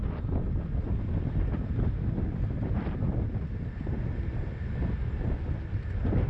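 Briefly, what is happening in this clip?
Wind buffeting the microphone of a handlebar-mounted camera on a moving bicycle.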